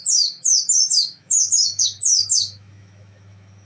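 White-eye (pleci) singing in the 'nembak' style: a fast run of sharp, high notes, each sliding downward, about four a second. The run breaks off a little before three seconds in.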